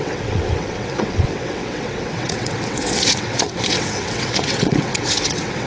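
Garlic and shallots frying in butter in a pan over a camp gas burner: a steady sizzling hiss with scattered crackles and pops, more frequent in the second half.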